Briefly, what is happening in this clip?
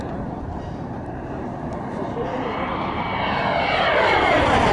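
Turbine engine of a large radio-controlled model jet making a fly-by.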